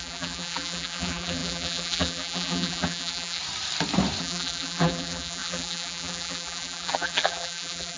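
Raw minced meat sizzling in hot ghee in a frying pan while a wooden spoon stirs it. The spoon scrapes and knocks against the pan now and then, most sharply about five seconds in.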